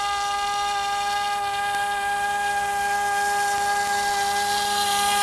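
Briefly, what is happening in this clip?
Radio-controlled model airboat's motor and air propeller running as a steady, loud whine.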